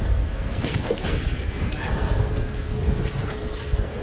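Strong wind buffeting the microphone in uneven low rumbling gusts. A faint steady hum comes in about halfway through.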